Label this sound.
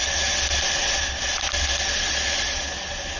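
bicycle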